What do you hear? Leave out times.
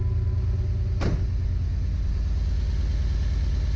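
2008 Jeep Wrangler's 3.8-litre V6 idling steadily while misfiring on cylinders 2 and 5, the fault traced to a bad ignition-coil-2 driver in the engine computer.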